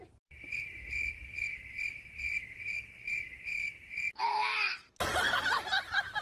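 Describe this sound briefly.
Cricket chirping.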